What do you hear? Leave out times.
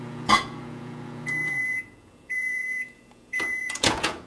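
Microwave oven humming as it runs.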